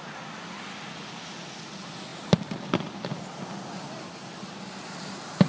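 Aerial firework shells bursting: two loud bangs about three seconds apart, each followed by a couple of smaller cracks.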